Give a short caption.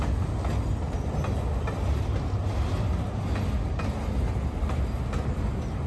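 Freight train cars rolling past: a steady low rumble of steel wheels on rail with frequent clicks and clunks as tank cars, covered hoppers and boxcars go by.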